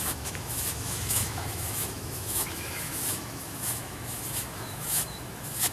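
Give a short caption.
Footsteps swishing through grass at a walking pace, over a low steady rumble.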